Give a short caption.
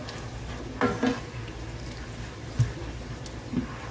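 Slotted spatula stirring and scraping thick tomato-paste sauce with diced bell pepper in a nonstick skillet: wet squishing with irregular light knocks of the spatula against the pan. A steady low hum runs underneath.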